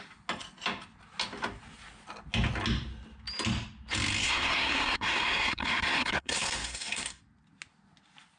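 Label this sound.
impact wrench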